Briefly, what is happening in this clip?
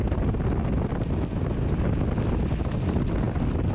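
Wind buffeting a GoPro microphone as a Kona Honzo ST hardtail mountain bike rides dirt singletrack, with scattered clicks and rattles from the bike over the trail.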